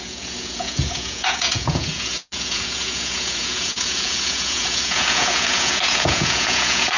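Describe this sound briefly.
Kabocha squash, onion and garlic frying and sizzling in a stainless steel skillet while being stirred, with frequent sharp clicks and knocks of the stirring against the pan.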